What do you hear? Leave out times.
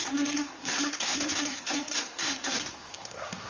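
Hand-pulled chain hoist lifting gear being worked.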